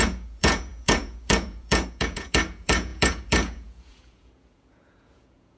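Hammer tapping a small piece of brass down into the slot filed in an M3 cap screw head clamped in a vise. About a dozen sharp metallic taps come roughly two a second, quickening near the end, then stop about three and a half seconds in.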